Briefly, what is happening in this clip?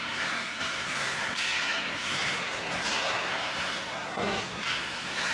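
Ice hockey play on a rink: skate blades on ice, sticks and puck clacking, and repeated thuds against the boards and glass, with voices around the rink.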